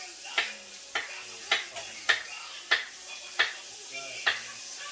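Kitchen knife slicing potatoes on a cutting board: a steady run of sharp taps, about one every half-second to two-thirds of a second.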